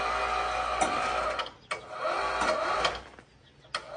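Electric hoist motor on a ladder crane lifting an air-conditioner condenser, running in short bursts: it runs for about a second and a half, stops, runs again for about a second, stops, and starts once more near the end, with a click at each stop and start.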